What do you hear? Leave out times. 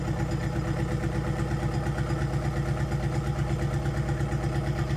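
Mitsubishi 4D31 four-cylinder diesel engine of a wooden cargo boat, running steadily at an even speed.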